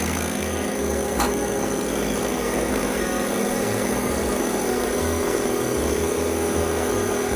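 A Bosch diesel injection-pump test bench running steadily, driving an in-line injection pump at about 800 rpm on full-load stop while the stroke counter runs to 1000 strokes for an equal-delivery check. A single sharp click sounds about a second in.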